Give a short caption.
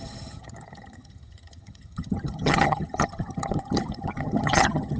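Scuba diver's regulator breathing heard underwater.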